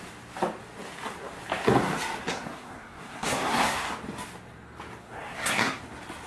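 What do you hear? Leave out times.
Plastic wrapping crinkling and cardboard rustling as a new boxed small engine is unwrapped by hand, in irregular bursts.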